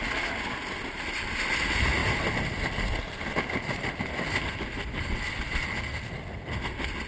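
Water rushing and splashing along the hull of a 470 sailing dinghy moving fast under sail, with wind buffeting the microphone in a continuous low rumble.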